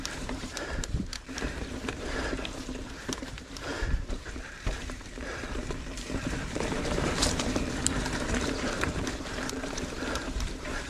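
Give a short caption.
Mountain bike riding fast down a dirt trail: tyres rolling over the ground under a steady hum.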